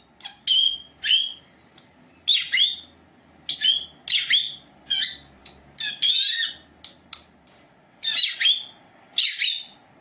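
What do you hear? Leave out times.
Lovebird calling over and over.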